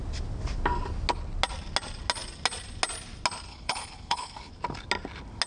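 Hammer striking a steel chisel wedged under the edge of a granite capping slab: a quick, even run of sharp metallic taps, about three a second, starting about half a second in. The light, steady strokes work the slab loose slowly so that it does not crack.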